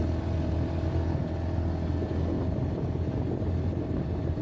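Open dune buggy being driven at a steady speed: the engine runs evenly under road and rolling noise.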